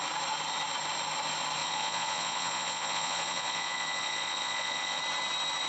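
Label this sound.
blender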